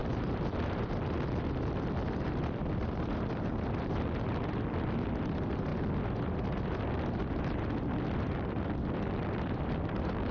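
Loud, steady wind rumble on the microphone, mixed with road noise from travelling along a highway.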